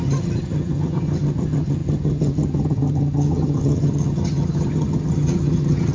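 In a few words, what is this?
car engine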